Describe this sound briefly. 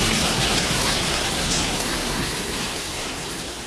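Rain ambience.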